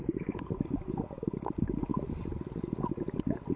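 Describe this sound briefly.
A child swimming, heard underwater.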